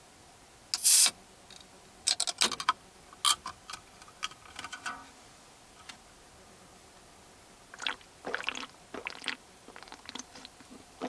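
A can of non-alcoholic beer opened by its pull tab: a short pop and hiss of escaping gas about half a second in, then a few sharp clicks of the tab and can being handled. Softer short rustles and clicks follow near the end.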